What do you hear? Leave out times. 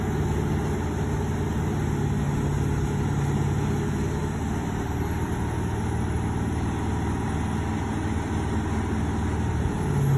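Diesel engine of a 1985 Jones tub grinder running steadily under load as the machine grinds hay bales.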